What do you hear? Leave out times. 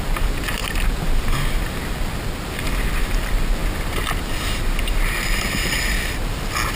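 Water lapping against a plastic kayak's hull, with low wind rumble on the microphone and a few sharp knocks and clicks.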